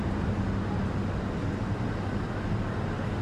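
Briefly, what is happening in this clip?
Steady background rumble of road traffic.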